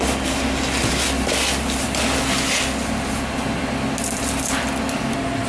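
Hands breading meat for frying: wet batter squishing as slices are lifted from the bowl, and dry bread crumbs rustling and crunching as the meat is pressed into the tray, in irregular soft strokes with a few sharper clicks. A steady kitchen hum runs underneath.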